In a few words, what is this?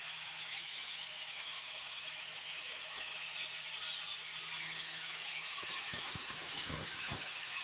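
angle grinder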